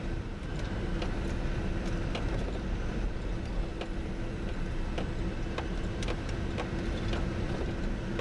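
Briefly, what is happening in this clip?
Road and engine noise inside the cab of a GMC Denali pickup truck on the move.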